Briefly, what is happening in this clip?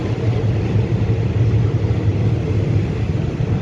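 Passenger train running, heard from a carriage window.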